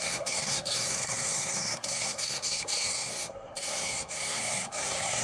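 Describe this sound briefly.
A turning tool cutting into a wooden blank spinning on a wood lathe and throwing off shavings: a rough scraping hiss, broken by many short dips as the cut eases and bites again.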